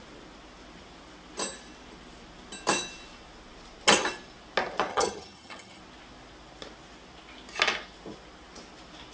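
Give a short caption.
Kitchen utensils, metal bowls and cutlery being handled and put away as the worktop is cleared.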